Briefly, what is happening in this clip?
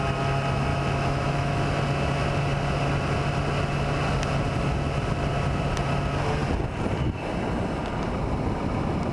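Vehicle engine running steadily at road speed under heavy wind rush on the microphone.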